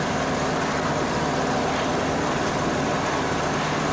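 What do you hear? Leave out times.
Mercedes-Benz 208 D van's diesel engine running steadily on the move, with an even rush of road noise under a constant low hum.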